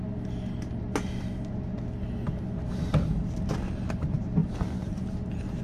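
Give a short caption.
A steady low hum with a few light clicks and knocks and soft rustling as plush toys are handled and pushed against each other.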